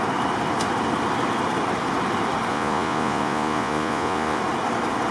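Steady hiss of distant highway traffic, tyres on the road, with no single vehicle standing out.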